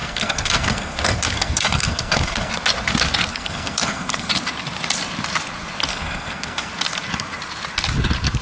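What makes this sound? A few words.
ski poles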